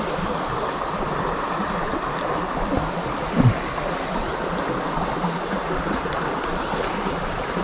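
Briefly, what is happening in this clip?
Small stream flowing, a steady rush of water with a few brief knocks now and then.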